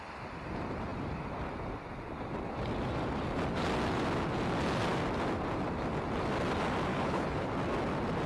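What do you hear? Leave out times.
Strong wind buffeting the microphone.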